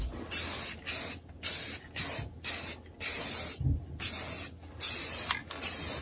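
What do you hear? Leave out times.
Aerosol spray paint can hissing in many short bursts, with brief gaps between, as it is sprayed along model railroad track.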